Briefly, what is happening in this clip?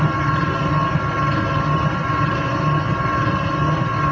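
KitchenAid Artisan Mini stand mixer running steadily at a raised speed, its motor giving a steady hum and whine as the beater whips creamed butter and sugar while an egg is added.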